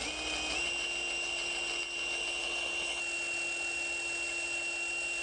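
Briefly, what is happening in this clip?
DeWalt XR cordless drill running at full speed, boring through a steel grill guard with a larger twist bit to open up a pilot hole.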